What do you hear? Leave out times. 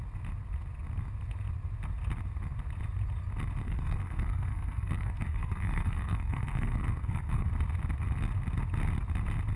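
Engine and road noise inside a moving van's cabin.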